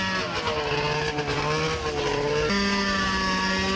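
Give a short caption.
Two-stroke snowmobile engine swapped into a John Deere Gator UTV, running hard at high revs under throttle. Its pitch holds steady, with small rises and dips as the throttle is worked.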